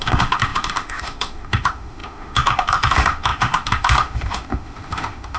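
Typing on a computer keyboard: runs of quick key clicks with short pauses between them.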